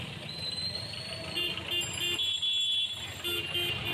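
Street traffic running steadily, with a vehicle horn sounding several short toots and one longer honk from about one and a half seconds in.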